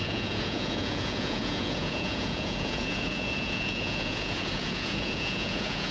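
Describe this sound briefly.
Freight train rolling along, heard from aboard a car: a loud, steady rolling and rattling noise.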